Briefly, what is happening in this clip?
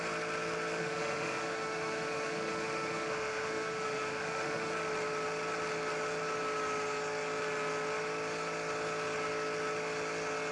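RC helicopter's motor and rotor running steadily in flight, heard from on board.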